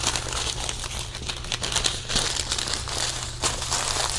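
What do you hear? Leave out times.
Plastic packaging crinkling and crackling continuously as it is handled, with many small sharp crackles.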